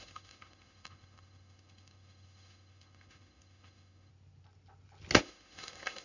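Glossy slime being squished and stretched by hand: sticky crackles and small pops of trapped air. A quiet stretch in the middle, then one sharp loud pop near the end, followed by more crackling.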